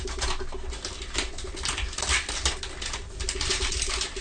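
Trading-card pack wrapper crinkling and tearing as it is pulled off a stack of cards, in irregular crackles.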